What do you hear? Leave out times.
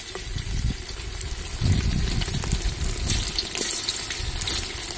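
Marinated chicken pakoda pieces deep-frying in hot oil in an aluminium kadai: a crackling sizzle that builds and grows louder as the pieces go in.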